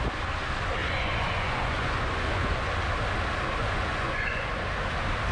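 Rushing water and a rider's body sliding fast down an enclosed water-slide tube: a loud, steady rush with a heavy low rumble, echoing inside the tube.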